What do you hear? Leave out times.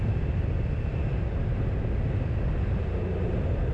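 Motorcycle riding at highway speed: steady wind rush over the bike-mounted microphone, with the engine running underneath.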